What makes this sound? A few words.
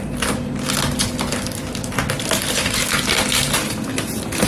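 plastic bag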